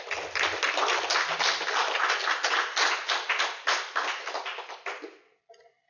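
A small audience clapping for about five seconds, then dying away. The claps are closely packed but can still be heard one by one.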